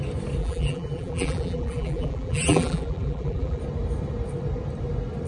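Axial SCX24 RC crawler's small electric motor and gear drive whining steadily as it crawls over wood, with a few knocks from the tyres and chassis on the boards, the loudest about two and a half seconds in.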